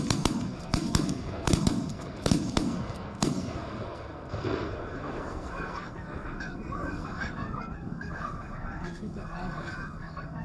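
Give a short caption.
Canada geese honking.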